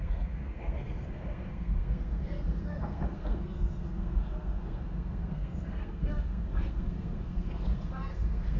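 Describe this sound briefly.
Inside the cabin of a classic BMW at highway speed: steady engine and road noise, a continuous low drone.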